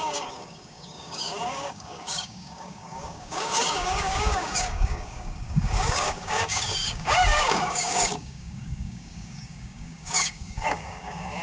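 Electric motor and gears of a radio-controlled scale truck whining, the pitch rising and falling as the throttle changes, loudest in the middle as it drives closer, over gusts of wind rumbling on the microphone.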